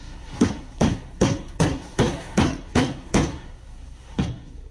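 Claw hammer striking a nail held against a lead water pipe, eight sharp blows at a steady pace of about two and a half a second, then a pause and one more blow near the end. The nail is being driven to punch a hole through the thick-walled lead pipe.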